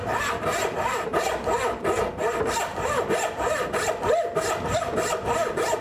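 Turning saw cutting a concave curve through 1½-inch construction lumber by hand, in a quick, even rhythm of push and pull strokes. Each stroke carries a ringing pitch from the thin blade that rises and falls.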